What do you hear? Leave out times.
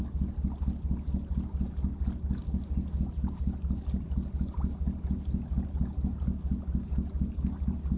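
Motorboat engine running steadily with a rapid, even low throb, with some water noise against the hull.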